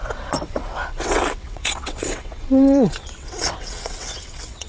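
Close-miked eating sounds: squid being bitten and chewed, with a few sharp clicks and a short falling hum from the eater about three seconds in.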